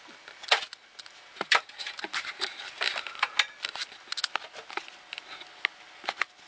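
Irregular clicks, taps and knocks of hands handling cables and plastic parts, with a faint steady hum in the background from about halfway.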